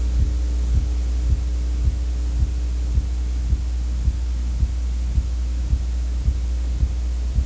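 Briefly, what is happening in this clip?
Steady low electrical hum on an old videotape's audio track.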